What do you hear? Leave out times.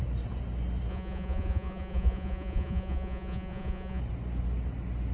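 A tennis racket striking the ball on a serve.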